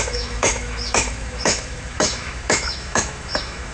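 Chopping blows into the bark of an agarwood (gaharu) tree trunk, the kind of cutting used to wound the tree so that it forms resin. Seven sharp, even strikes come about two a second and stop shortly before the end.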